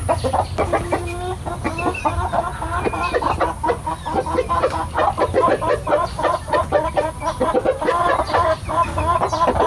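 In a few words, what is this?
chicken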